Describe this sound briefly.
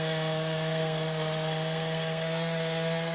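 Two-stroke chainsaw mounted in a chainsaw sawmill, ripping a log lengthwise into boards.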